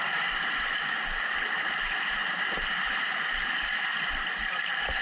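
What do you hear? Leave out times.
Indoor swimming pool ambience: a steady wash of water noise in an echoing hall, with faint small splashes now and then from freestyle swimmers stroking toward the camera.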